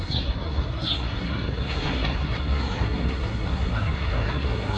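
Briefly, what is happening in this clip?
Freight train's wheels rumbling on the rails as the last boxcars of a CSX manifest roll away.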